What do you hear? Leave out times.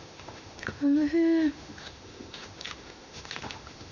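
Close-up chewing and biting of a soft, chewy-doughed wrapped pizza, with the paper wrapper crinkling in the hands.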